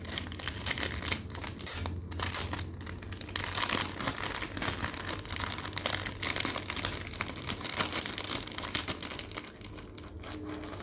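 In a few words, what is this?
plastic bag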